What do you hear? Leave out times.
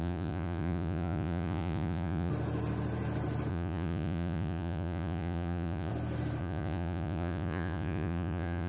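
A steady low mechanical drone, like an idling engine or running machine, with faint scrapes and ticks from a knife working a gilthead sea bream on a plastic cutting board.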